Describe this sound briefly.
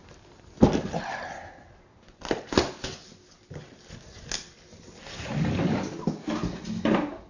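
A cardboard box being opened and a countertop fridge unpacked: flaps and packing rustling and scraping, with a string of knocks and thuds.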